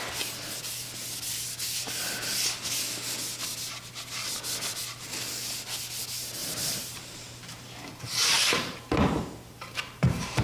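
A cloth rubbing oil into the edges of a wooden cutting board: a faint, steady rubbing hiss for about seven seconds. Near the end comes one louder scrape, then a few knocks as the board is handled and stood on end on the bench.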